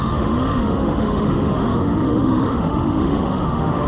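KTM EXC 300 two-stroke dirt bike engine running under way on a trail, its pitch rising and falling as the throttle is worked.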